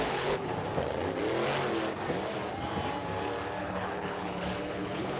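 Monster truck engines revving hard, the pitch climbing and falling again and again over a loud, dense wash of engine and tyre noise.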